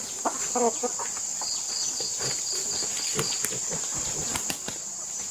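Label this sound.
rooster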